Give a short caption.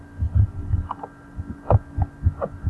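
Scattered clicks of a computer mouse and keyboard as text is copied and pasted, about seven in all, with soft low thumps between them over a steady faint electrical hum.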